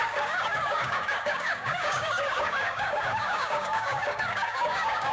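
Many voices laughing and chattering at once, a dense overlapping crowd of laughter that keeps an even loudness throughout.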